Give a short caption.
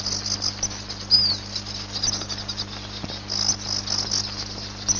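Many small birds chirping rapidly in high, short, overlapping calls.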